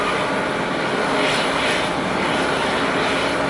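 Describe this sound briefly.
Rolls-Royce Trent XWB turbofans of a taxiing Airbus A350-900, running at low taxi power: a steady rush with faint whining tones drifting in and out.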